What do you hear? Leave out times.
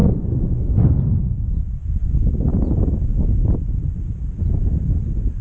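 Wind buffeting the camera microphone.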